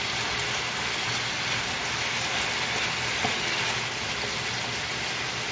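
Chicken pieces and potatoes in a honey sauce sizzling steadily in a nonstick frying pan while being stirred with a wooden spatula, with a faint tap about halfway through.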